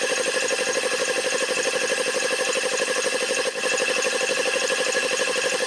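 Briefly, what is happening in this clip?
Old belt-driven piston air compressor running steadily, pumping up its tank with a rapid, even beat from the pump strokes. The pressure switch has been turned up, so it keeps running as the tank climbs toward and past 80 PSI rather than cutting out.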